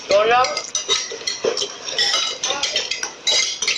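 A metal spoon clinking and scraping against a bowl while someone eats, many quick light clicks.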